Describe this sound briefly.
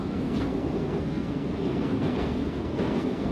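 Moscow Metro 81-760/761 'Oka' train car running steadily at speed, heard from inside the car: a loud, even rumble of wheels and running gear with irregular sharp clicks from the wheels passing over rail joints.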